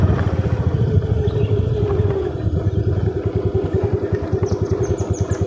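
Motorcycle engine running at low speed with a rapid, even putter. Near the end a bird trills a quick run of high notes.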